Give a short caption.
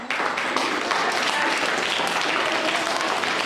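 Audience applauding, many hands clapping together.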